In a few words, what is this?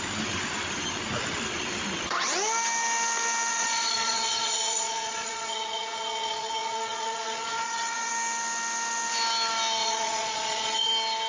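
table saw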